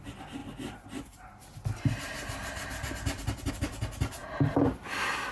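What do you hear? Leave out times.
Pencil sketching on paper.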